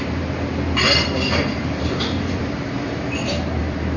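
Metal spoon scraping and clinking against a ceramic plate, mostly about a second in, as a portion of semifreddo is cut, over a steady low hum.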